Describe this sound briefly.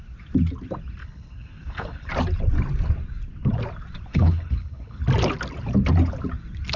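Water slapping and knocking irregularly against the hull of a small outrigger boat (bangka) rocking at sea.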